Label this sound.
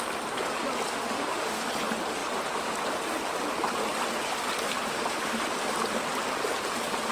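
stream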